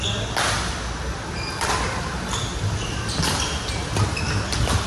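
Badminton rally: sharp hits of racket strings on the shuttlecock about once a second, with short squeaks of shoes on the court floor between them, over a steady low hum.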